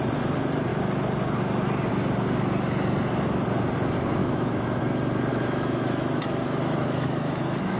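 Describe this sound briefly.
Motor vehicle engine running steadily at low speed under a noisy rush, heard from the moving vehicle.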